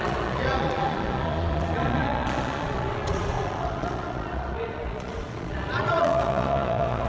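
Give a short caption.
Badminton play in an echoing indoor hall: a series of sharp, irregular racket strikes on the shuttlecock.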